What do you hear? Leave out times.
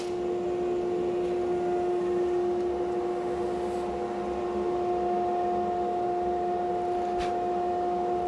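Single-ended drum sander running with a steady hum while hardwood veneer is fed through and sanded, a loud hiss over the hum.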